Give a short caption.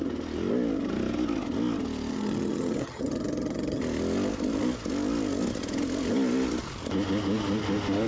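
2015 KTM 300 EXC two-stroke enduro engine being ridden on a rocky woodland trail, revving up and down constantly as the throttle is worked.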